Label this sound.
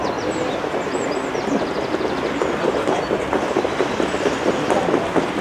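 horse hooves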